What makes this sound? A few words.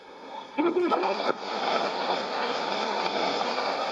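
radio static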